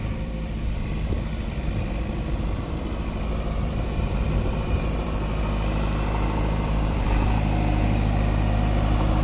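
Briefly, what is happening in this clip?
JCB 3DX backhoe loader's diesel engine running steadily as it works the backhoe digging and dumping sand.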